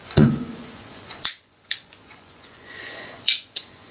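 A dull knock, then four sharp metallic clicks spread over the next few seconds, with a brief soft hiss between them: an Uberti 1851 Colt Navy percussion revolver handled while its hammer is being oiled.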